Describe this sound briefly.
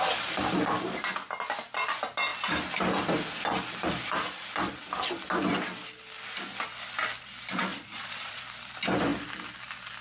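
Shrimp fried rice sizzling in a wok while a ladle stirs, tosses and scrapes it, with sharp clacks of the ladle on the metal.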